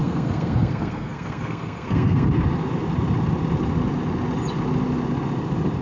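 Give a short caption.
JCB 3DX backhoe loader's diesel engine running and revving up and down in several swells as the machine works.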